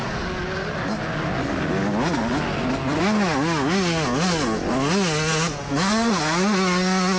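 Yamaha YZ125 two-stroke single-cylinder motocross engine, heard on board, revving up and dropping back again and again as the throttle is worked and gears change, then held steady at high revs near the end.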